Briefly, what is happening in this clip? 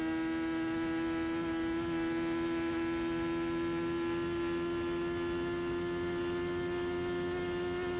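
Kawasaki ZX-10R's inline-four engine through an SC Project exhaust, pulling steadily with its pitch climbing slowly and evenly as the bike gathers speed, over a steady rush of noise.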